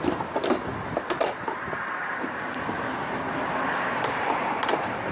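Scattered sharp clicks and taps of a screw, screwdriver and plastic body panel being handled while a scooter's front nose cover is refitted, the loudest a pair about a second in, over a steady background rush.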